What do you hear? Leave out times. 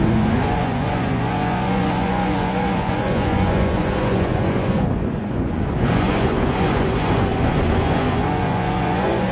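Dirt super late model race car's V8 engine running, first heard from outside as the car rolls along.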